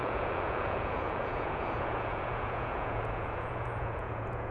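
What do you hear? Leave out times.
Four-engine Boeing 747SP jet landing.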